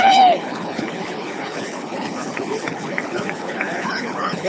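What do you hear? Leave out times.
Shouted calls from players and onlookers across a soccer field over a steady outdoor background.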